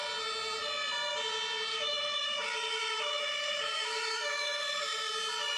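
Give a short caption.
Several German two-tone fire-engine sirens alternating high and low, running out of step with each other.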